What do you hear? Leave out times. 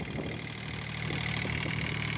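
Komatsu PC35MR-2 mini excavator's diesel engine idling steadily. Its level shifts abruptly a few times.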